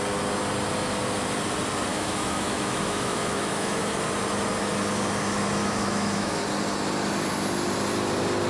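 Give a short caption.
Wood-Mizer LT70 band sawmill making a cut along a Kentucky coffee tree log. The blade is sawing through the wood while the mill's engine runs steadily under load, giving a continuous mechanical drone with a few steady tones that swell and fade.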